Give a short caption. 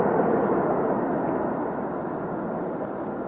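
Airplane engine noise, a steady rushing sound that fades away gradually.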